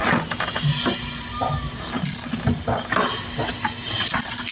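Ratchet wrench clicking in uneven strokes as the crankshaft of a Ford 5.4L 3V V8 is turned over by hand, rotating the camshafts. The engine is being brought round to the timing position for cylinder one against compression.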